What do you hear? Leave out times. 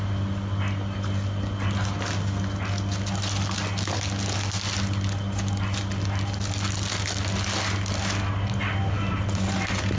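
Paper pages in clear plastic punched sleeves crinkling and rustling as a handmade book is held up and its pages handled, with scattered sharp crackles, over a faint low steady hum.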